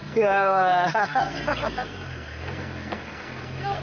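A person's long, high-pitched vocal exclamation, with laughter, in the first second, then a low steady hum under faint talk.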